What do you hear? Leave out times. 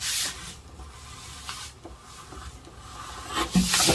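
Pencil scratching faintly across kraft pattern paper while drawing a long curved line, in a few separate strokes.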